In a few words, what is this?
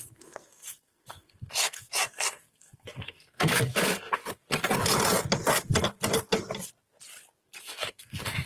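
mud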